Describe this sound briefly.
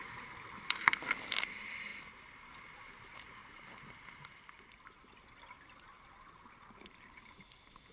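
Scuba diver's exhaled bubbles from the regulator, heard underwater through a camera housing.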